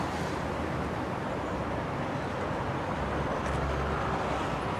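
Steady background noise: a low rumble with an even hiss over it, without distinct events.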